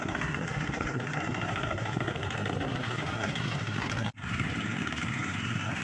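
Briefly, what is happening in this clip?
Single-cylinder diesel engine of a Kubota ZT155 two-wheel walking tractor chugging steadily under load as it pulls a trailer of rice sacks through mud. The sound is broken by three brief gaps.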